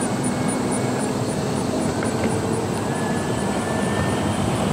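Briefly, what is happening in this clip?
Electric motor and propeller of a Carbon-Z T-28 RC scale model plane, whining thinly as it flies overhead.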